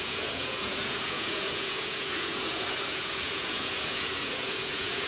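Steady whirring noise with a constant hum from running workshop equipment.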